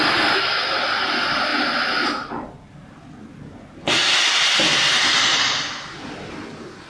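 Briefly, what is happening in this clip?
Hissing bursts of compressed air from the pneumatic press of a wooden-spoon thermoforming machine, each starting suddenly.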